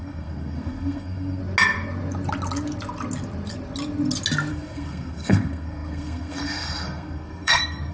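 A drink being poured from a bottle into drinking glasses: sharp glass clinks about one and a half, five and a half and seven and a half seconds in, with fainter clinks and a short trickle between.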